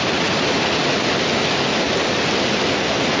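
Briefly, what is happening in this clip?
Steady rush of flowing river water, a loud, even roar that does not change.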